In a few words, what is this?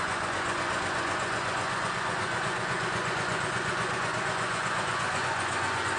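motorcycle engine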